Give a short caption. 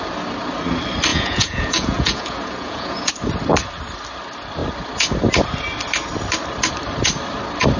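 Copper-tipped billet striking the edge of a thin flint biface, percussion-flaking it thinner.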